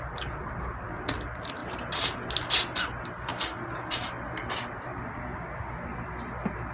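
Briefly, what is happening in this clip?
Close-up eating sounds over a steady background hiss: small clicks and crackles of crab shell being picked apart by hand.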